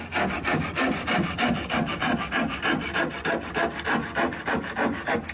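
A hand saw cutting through a thick rough-sawn wooden cladding board in steady, even strokes, about three a second, with the teeth rasping on each pass.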